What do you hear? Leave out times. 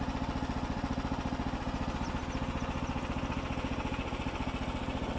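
Frontier OS27 portable bandsaw mill's small gasoline engine running steadily.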